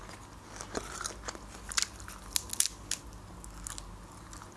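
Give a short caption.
Close-up biting and chewing of lahmacun, a thin Turkish flatbread with minced-meat topping: a run of short, crisp crunches and crackles as the bread is bitten and chewed.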